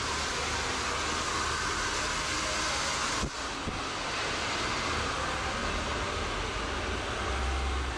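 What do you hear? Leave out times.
Hand-held hair dryer blowing steadily close to the head, a constant rush of air.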